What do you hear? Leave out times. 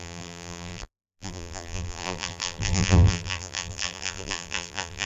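Tarot cards being shuffled by hand: a quick, uneven run of light card clicks and flicks.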